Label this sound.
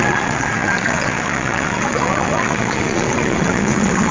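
stream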